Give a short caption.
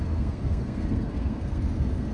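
Steady low rumble heard inside the cabin of an Airbus A350-900 while it taxis, from its Rolls-Royce Trent XWB engines at taxi power, with faint steady tones over the rumble.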